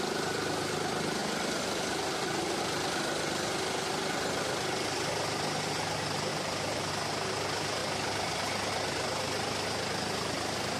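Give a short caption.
Tractor-driven three-blade, double-wheel chaff cutter running under load, chopping fodder and blowing the cut chaff out through its delivery pipe in a loud, continuous rush over the low hum of the driving engine.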